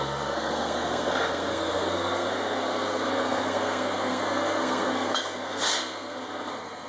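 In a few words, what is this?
drilling rig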